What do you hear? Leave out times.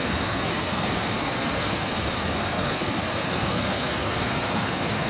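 A 46-metre waterfall in spate pouring over rock: a steady, loud rush of water.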